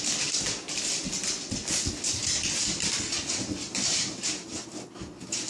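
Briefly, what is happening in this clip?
A Saint Bernard puppy and a Shih Tzu moving about and playing on a hard tiled floor: many small claw clicks and scuffles.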